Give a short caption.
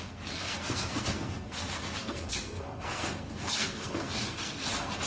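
Cloth soaked in soapy water scrubbed back and forth over the padded fabric seat of a baby swing bassinet, in quick rubbing strokes.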